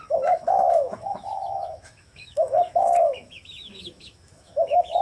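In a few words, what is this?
dove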